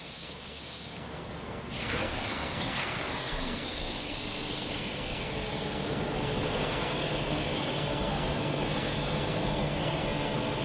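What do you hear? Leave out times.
MX700-1200 vacuum forming machine running.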